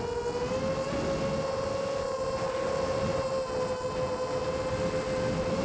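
FPV quadcopter's electric motors and propellers whining at a steady pitch that drifts slightly up and down with throttle, over the rush of air across the onboard camera's microphone.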